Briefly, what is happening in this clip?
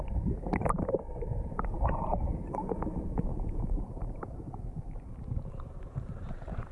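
A small boat on the water.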